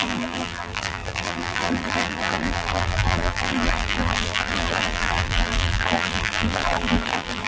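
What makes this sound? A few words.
water splashing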